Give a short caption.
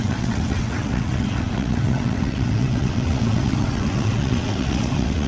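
Fast BNSF intermodal train of trailers on flatcars rolling past close by, with a steady heavy rumble of wheels on rail.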